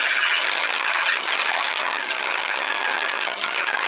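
Toyota GR Yaris rally car's turbocharged three-cylinder engine running hard at stage speed, heard from inside the cabin together with tyre and gravel noise from the dirt road, easing slightly near the end.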